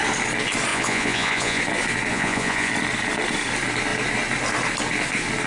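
Facial steamer running with a steady hiss, with a few light clicks and taps as the foam face wash bottle and face brush are handled.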